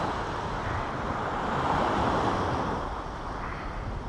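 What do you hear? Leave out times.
Sea waves breaking on a shingle beach.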